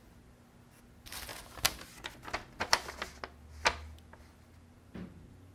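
A sheet of paper rustling and crinkling as it is handled, a quick run of sharp crackles lasting about two and a half seconds, with a soft thump near the end.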